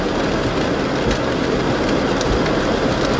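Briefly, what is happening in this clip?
Heavy rain drumming on a car's roof and windscreen, heard from inside the cabin, as a steady rushing that grows slowly louder as the downpour thickens.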